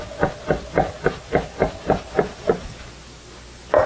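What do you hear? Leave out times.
Chef's knife chopping fresh cilantro on a plastic cutting board.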